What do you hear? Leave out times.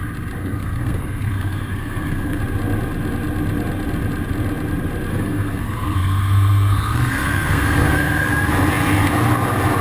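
Zenair CH 701 ultralight's engine and propeller running at idle with a steady hum.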